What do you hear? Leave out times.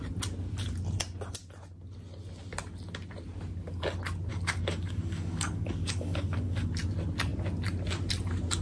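Close-miked chewing and wet mouth sounds of a person eating rice and curry by hand, a dense run of smacks and clicks with a few louder sharp snaps. A steady low hum runs underneath.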